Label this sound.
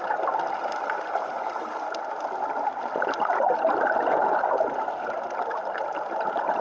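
scuba bubbles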